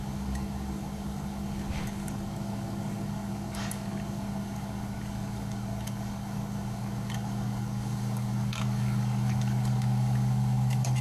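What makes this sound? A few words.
machine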